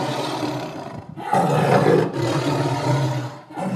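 A tiger roaring: a run of long, loud roars with short breaks between them, about one and a half seconds in and again near the end.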